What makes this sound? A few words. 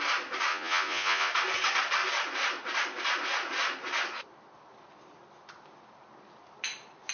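engine starter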